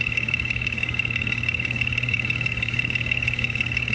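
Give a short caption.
Jeep Cherokee 4.0L inline-six engine idling with a rapid, steady ticking knock while the number 5 spark plug wire is pulled off to kill that cylinder. The owner suspects the knock may involve the number 5 cylinder's combustion chamber or piston.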